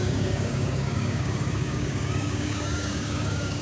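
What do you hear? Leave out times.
Steady low outdoor rumble of background noise.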